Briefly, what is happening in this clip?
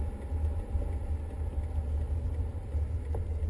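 Car driving at road speed: a steady low rumble of road and engine noise picked up by a car-mounted camera, with a faint high steady whine above it.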